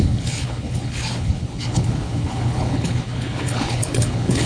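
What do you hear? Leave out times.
A wet sponge being squeezed out over a bucket.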